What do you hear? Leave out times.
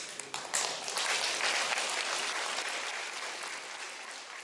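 Audience applause.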